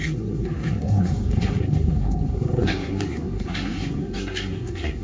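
A child eating a waffle: chewing and small mouth sounds with scattered short clicks, over a low murmur of voices.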